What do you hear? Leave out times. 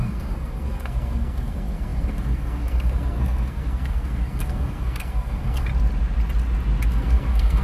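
A man biting into and chewing a fried chicken and glazed doughnut sandwich, with small scattered wet mouth clicks, over a steady low hum inside the car.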